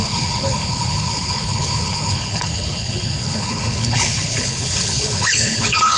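Steady high-pitched insect drone over a low outdoor rumble. A few sharp rustles and a short squeak come near the end.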